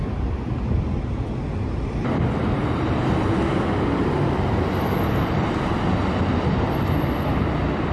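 Steady city road traffic, a continuous rumble of cars and buses on a multi-lane road; it gets fuller and a little louder a little over two seconds in.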